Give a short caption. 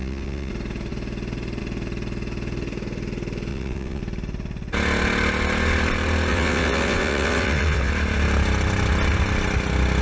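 Go-kart's small petrol engine running, picked up by a camera mounted on the kart.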